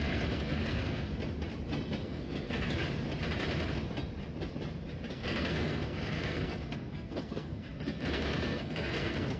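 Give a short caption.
Freight cars of a CSX train rolling past close by.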